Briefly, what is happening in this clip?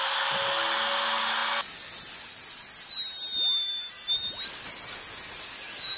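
A cordless drill driving screws into birch plywood in short runs.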